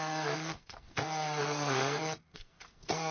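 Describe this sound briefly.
Hitachi cordless reciprocating saw cutting through steel exhaust pipe held in a vise. The motor whines loudly in four runs separated by brief pauses, and its pitch sags as the blade bites into the pipe.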